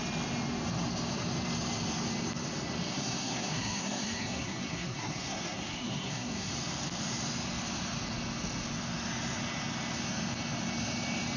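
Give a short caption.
Bombardier Challenger business jet's twin turbofan engines running at taxi power: a loud, steady rush with a high whine that drifts slowly up and down in pitch, and a low steady hum underneath.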